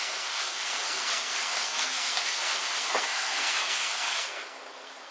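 Terry cloth rubbing flaxseed oil into a teak tabletop: a steady rubbing hiss that stops about four and a half seconds in.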